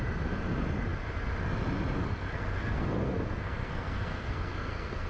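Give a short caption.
Honda CRF250L single-cylinder dual-sport motorcycle engine running at a steady road speed, mixed with wind rushing over the bike-mounted camera's microphone.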